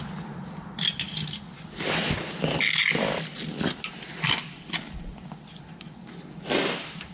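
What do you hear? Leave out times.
Scattered short scrapes, rustles and small clicks of hands handling electrical wire and pliers.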